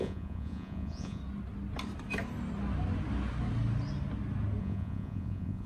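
Clear plastic display box being handled: a few sharp clicks and taps, the loudest about two seconds in, with faint squeaks, over a steady low hum.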